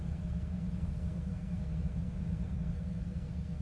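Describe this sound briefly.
A steady low rumbling drone that holds unchanged throughout, with a faint higher hum over it; an ominous ambient bed laid under the silent séance scene.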